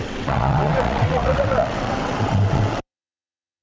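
Vehicle engine and road noise heard inside a minibus cabin, with indistinct voices in the background. It cuts off abruptly about three seconds in, leaving dead silence.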